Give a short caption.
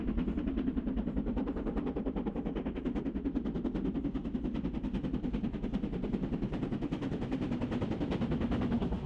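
Mainline steam locomotive approaching at speed with its train.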